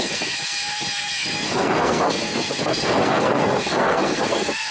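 Recovery truck's winch running under load, dragging a car shell up the bed: a thin whine at first, then a louder, rougher grinding from about two seconds in.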